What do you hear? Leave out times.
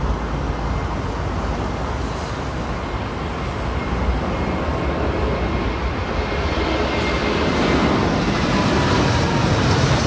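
Boeing 787-8 Dreamliner's jet engines at takeoff thrust during the takeoff roll and liftoff.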